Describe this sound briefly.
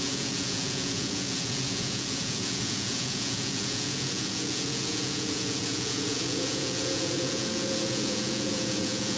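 A harsh, distorted noise drone from a grindcore record.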